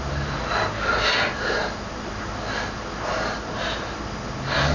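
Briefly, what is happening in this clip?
Short, irregular scraping and knocking as a hand tool works caked grass clippings off the underside of a lawn mower deck.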